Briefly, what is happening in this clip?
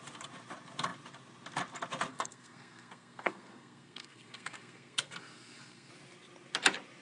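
Handling clicks and knocks as cables are unplugged from the back of a small computer: a VGA connector's thumbscrews are loosened and its plug pulled out.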